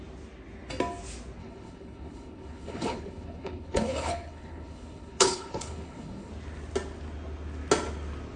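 A long metal spoon knocking and scraping inside an aluminium pot as cooked khichdi rice is stirred and fluffed: a series of separate clinks, some with a short metallic ring, roughly one every second or so.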